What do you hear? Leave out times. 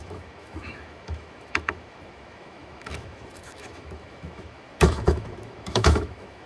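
Knife-and-board knocks while garlic cloves are peeled and crushed: scattered small taps and clicks.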